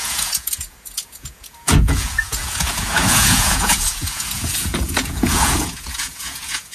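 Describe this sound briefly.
A person shifting and climbing out of a car's cargo area.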